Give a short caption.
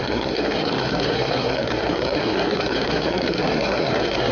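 Buell 1125R's 1125 cc V-twin engine running at a steady cruise, mixed with steady wind and road noise at speed.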